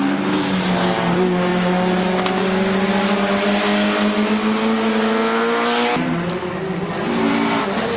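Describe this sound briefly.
Rallycross car engines revving hard, the pitch climbing and dropping again and again with each gearshift and lift.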